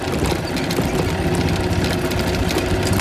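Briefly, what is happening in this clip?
Golf cart driving over bumpy grass: a steady motor drone with irregular rattles and knocks from the ride.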